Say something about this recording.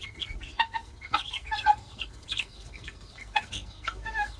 Soundscapes > Nature
Pintades Donzy Le National
A bunch of guinea fowls emitting their strange chuckles. Arguing at ~ 3'50. Recorded at Donzy-Le-National, Bourgogne, France, may 2025 EM272 mics.
chuckle, farm, guinea-fowl, pintade